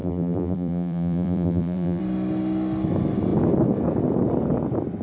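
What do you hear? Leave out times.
Small motorboat's engine running at speed as the boat passes, with wind buffeting the microphone.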